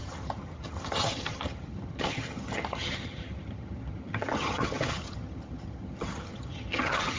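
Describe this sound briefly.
Vintage paper pages of a thick handmade junk journal being turned and handled.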